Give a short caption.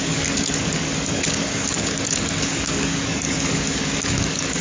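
Horizontal flow pack wrapping machine running steadily with a constant high whine and a lower hum, with knocks and clicks.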